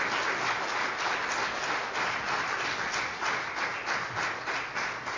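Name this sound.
audience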